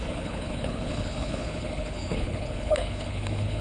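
Steady road-vehicle engine and traffic noise on a street, with one sharp knock about three seconds in.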